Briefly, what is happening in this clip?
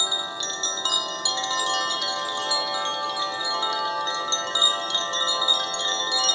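Several hand-held Koshi chimes, bamboo-bodied wind chimes, swung so that their tuned inner rods ring in many overlapping sustained tones.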